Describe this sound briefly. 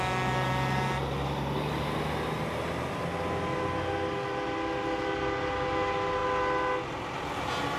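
Semi trucks' air horns blowing long, chord-like blasts over the low rumble of passing diesel trucks.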